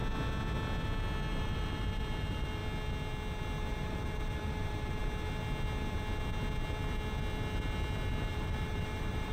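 Zagi v4 RC flying wing's motor and propeller, recorded from its onboard camera: a steady whine of several held tones over heavy wind rush on the microphone.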